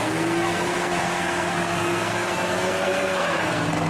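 Lifted mud truck's engine running at high revs under load as its big tyres churn through deep mud, the pitch wavering up and down, over the rushing noise of mud and water being thrown.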